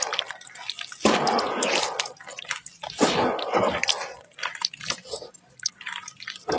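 Hands squeezing and kneading crumbling red sand in a basin of muddy water: wet squelching and sloshing in strong surges every couple of seconds, with small drips and crackles in between.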